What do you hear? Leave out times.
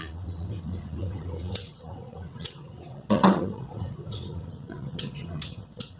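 Grooming scissors snipping the fur around a cocker spaniel's paw.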